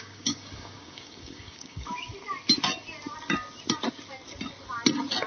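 A metal slotted spoon stirring rice boiling in a large iron kadai over a wood fire, knocking and scraping against the pan several times.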